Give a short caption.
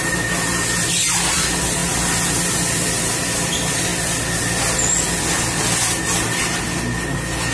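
Large cardboard refrigerator carton being carried and handled, giving a few short scuffs and swishes.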